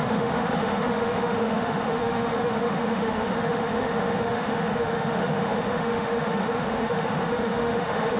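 Super Puma helicopter in flight, heard from aboard: the engines and rotor make a steady drone with a constant whine running through it.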